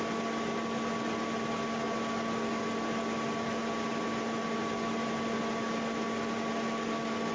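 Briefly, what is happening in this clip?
TIG welder running with a steady electrical hum while tack-welding a stainless steel tube.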